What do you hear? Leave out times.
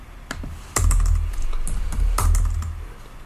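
Computer keyboard typing.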